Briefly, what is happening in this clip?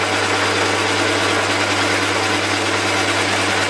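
Small metal lathe running steadily with a constant motor and spindle hum, as a parting tool cuts into a spinning stainless steel bar.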